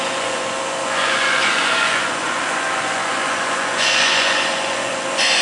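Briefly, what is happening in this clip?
A Daewoo ACE-H100 horizontal machining center running under power.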